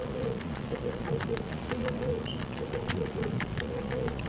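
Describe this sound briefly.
Guinea pig chewing a broccoli leaf: faint, quick nibbling clicks, with a dove cooing over and over in the background.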